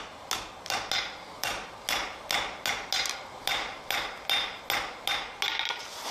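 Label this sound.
anvil hammering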